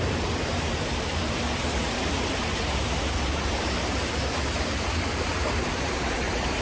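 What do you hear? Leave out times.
Fast-flowing river water rushing and churning: a steady hiss with a low rumble underneath.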